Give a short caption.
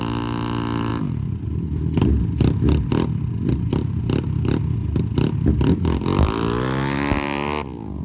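Motorcycle engines running at a drag-race start with a lumpy, crackling exhaust beat.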